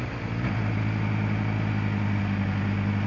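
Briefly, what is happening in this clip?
Honda CBF600S inline-four motorcycle engine running while riding.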